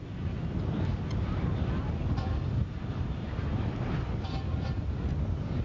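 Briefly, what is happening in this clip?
Engines running steadily, with indistinct voices.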